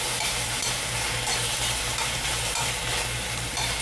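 Metal tongs tapping and scraping against a stainless steel sauté pan while spinach and sour cream are stirred together, with irregular clicks roughly two a second over a steady sizzle.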